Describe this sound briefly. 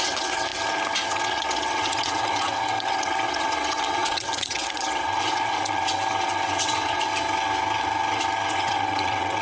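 Twin-shaft shredder running with a steady motor and gearbox whine and hum, its toothed cutters crunching and tearing through foam and plastic toys.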